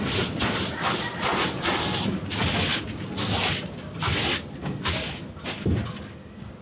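African lovebirds chirping, a series of short high calls repeating every half second to a second, with a single knock about six seconds in.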